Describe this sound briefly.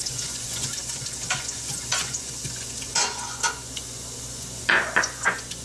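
Cumin seeds sizzling in hot oil in a stainless steel pot, a steady hiss, with scattered scrapes and clinks of a metal slotted spoon stirring against the pot.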